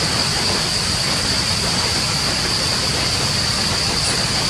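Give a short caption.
Steady, high-pitched drone of insects over a soft background hiss.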